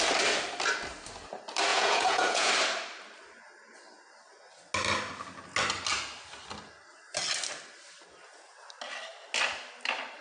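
Dishes clattering and knocking as plastic bowls, china and an enamel tray are handled: a dense run of clatter in the first few seconds, then a handful of separate knocks as a metal spoon and plate are set down and a cupboard shelf is reached into.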